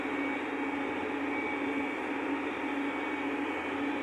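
Tractor diesel engine running steadily under way, heard from inside the cab: an unbroken drone with one constant hum in it.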